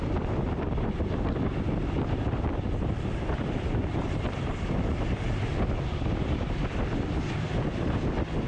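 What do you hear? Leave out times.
Steady wind buffeting the microphone over the low, even rumble of a moving vehicle.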